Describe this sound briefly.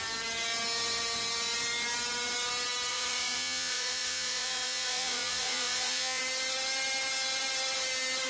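A supercharged 50cc two-stroke engine on methanol-nitromethane fuel, running hard at about 14,000 rpm with a high, steady buzzing note.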